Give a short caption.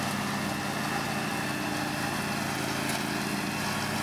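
Troy-Bilt lawn tractor's 14 hp Vanguard V-twin engine running steadily while mowing, a constant engine note throughout.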